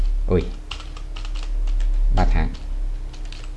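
Computer keyboard typing: a quick run of key clicks lasting about a second and a half.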